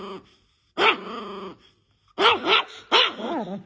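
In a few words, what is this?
dog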